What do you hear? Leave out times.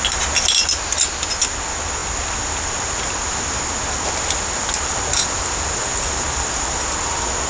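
Scattered light metallic clicks and clinks of small pump parts being handled and set down on a workbench, over a steady background hiss.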